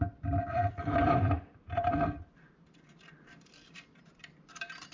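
Main shaft of an NP435 transmission being pulled out of its gearbox case: metal scraping against metal with a ringing tone, in three spells over the first two and a half seconds, then light metallic clicks and rattles.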